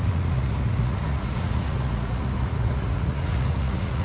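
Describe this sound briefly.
A steady low engine hum with wind noise on the microphone.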